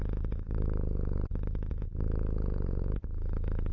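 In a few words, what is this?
cat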